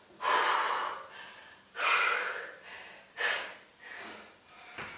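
A woman breathing hard from exertion: loud, forceful exhalations about every second and a half, the first two the strongest, then fainter breaths.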